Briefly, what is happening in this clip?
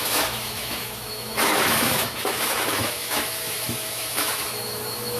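Bissell upright vacuum cleaner running steadily while sucking up plastic water bottle caps and fake coins from a carpet, the pieces clattering and rattling through the nozzle. Several louder surges of clatter come as it is pushed through thicker patches of caps.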